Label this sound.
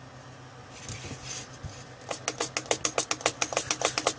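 scrubbing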